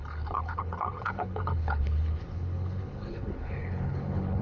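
Light clicks and rustles of a Taida 61mm GY6 piston ring and its cardboard box being handled with gloved hands, a quick run of them in the first second and a half. A low steady hum sits underneath.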